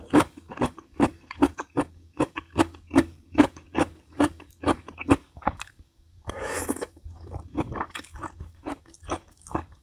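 Close-miked chewing of something crisp, with sharp crunches at about three a second. A little past halfway there is a pause with a brief rushing noise, then the crunching resumes.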